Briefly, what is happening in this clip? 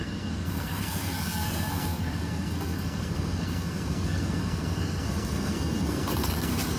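Diesel-electric freight locomotives passing close by, their engines running with a steady heavy drone that grows slightly louder as they come level. Thin high squeals, likely from the wheels on the rails, come and go over the drone.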